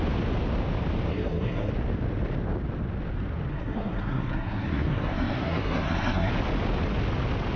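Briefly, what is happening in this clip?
Loud rushing wind on an on-board microphone over the rumble of the Orion giga coaster's train (Bolliger & Mabillard) running on its steel track at speed.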